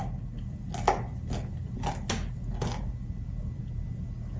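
A puppy crunching on a raw carrot: about six sharp crunches in the first three seconds, then a pause in the chewing.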